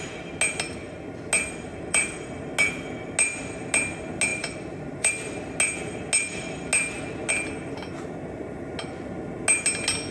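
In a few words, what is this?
hammer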